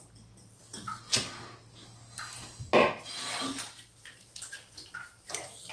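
Kitchen handling sounds as cookie dough balls are set out on a parchment-lined baking tray: scattered light clicks and knocks, a sharper knock about a second in, and the loudest knock about two and a half seconds in followed by a short rustle.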